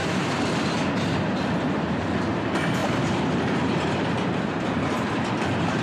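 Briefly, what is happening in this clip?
Freight train rolling past close by: steel wheels clickety-clacking on the rails over a steady rumble as a string of empty gondolas and double-stack container well cars goes by.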